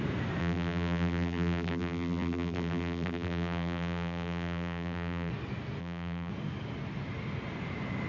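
Jiangfa R185 10 hp single-cylinder direct-injection diesel engine running steadily.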